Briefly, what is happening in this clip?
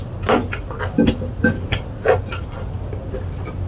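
Eating sounds of crunchy pork-cartilage fried rice: an irregular run of crisp clicking crunches as it is chewed, with a spoon clinking and scraping on a ceramic plate while rice is scooped up.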